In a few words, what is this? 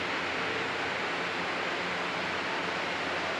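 hiss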